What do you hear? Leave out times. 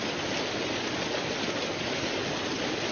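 Waterfall: a steady, unbroken rush of falling water, an even hiss with no distinct splashes or changes.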